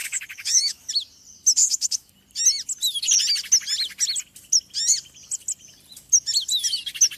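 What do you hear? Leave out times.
Bird-lure recording of olive-backed sunbirds giving agitated alarm chirps mixed with a female common iora calling. Fast, sharp, high chirps run throughout.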